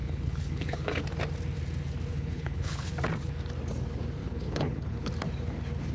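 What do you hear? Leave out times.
Pickup truck engine idling steadily, with scattered knocks and clicks of gear being handled.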